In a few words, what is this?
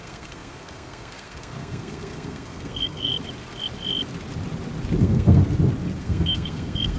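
thunderstorm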